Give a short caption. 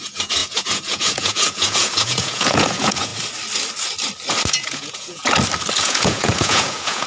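Hand pruning saw cutting through a cashew tree branch in quick rasping back-and-forth strokes.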